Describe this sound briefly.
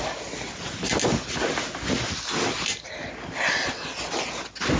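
Bedclothes rustling, with soft bumps and knocks from handling things on a bed being made.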